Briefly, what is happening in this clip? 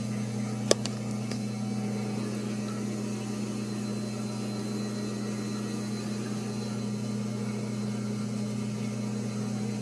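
A steady low hum.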